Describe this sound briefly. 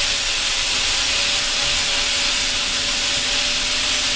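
Angle grinder with a flap disc grinding a weld on a steel handle.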